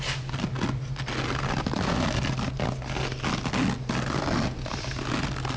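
Self-adhesive vet wrap peeling off its roll in long pulls as it is wound around a padded horse-hoof bandage, a continuous rasping tear with a few louder stretches.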